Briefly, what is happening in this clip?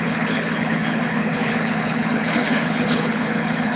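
Heavy diesel engines of a bulldozer and a semi truck running at a steady pitch: a constant low drone with a light clatter over it.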